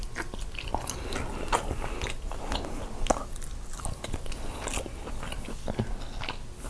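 A person biting and chewing rotisserie chicken skin close to a clip-on microphone: a steady run of small clicks of the mouth and food.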